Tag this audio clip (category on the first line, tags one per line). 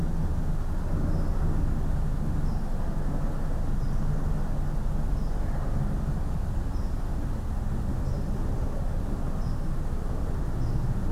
Soundscapes > Nature
data-to-sound
field-recording
soundscape
artistic-intervention
weather-data
modified-soundscape
Dendrophone
alice-holt-forest
nature
natural-soundscape
raspberry-pi
phenological-recording
sound-installation